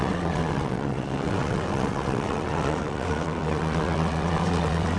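Off-road buggy's engine running at a steady pitch while driving over sand, heard from inside the open cab.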